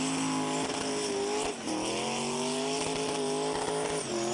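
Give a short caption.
Twin-turbocharged and supercharged Audi burnout car doing a burnout. The engine is held at high revs, dipping and climbing back again and again, while the spinning tyres squeal in stretches.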